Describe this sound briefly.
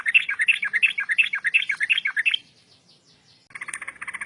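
Yellow-vented bulbul (trucukan) singing: a held whistled note.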